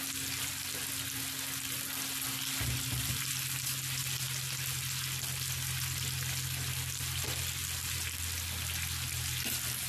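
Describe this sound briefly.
Pot roast sizzling as it browns in oil in a stainless electric skillet.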